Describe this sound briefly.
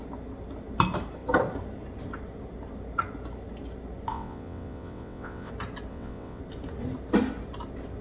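Scattered light clicks and taps of wooden chopsticks against a glass and of oyster shells being handled, over near silence.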